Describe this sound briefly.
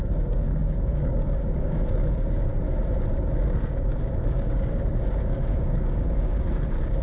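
Steady wind rumble on the microphone of a camera riding on a bicycle descending a paved road, mixed with the rolling noise of the tyres on asphalt.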